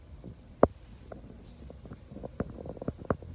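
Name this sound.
dog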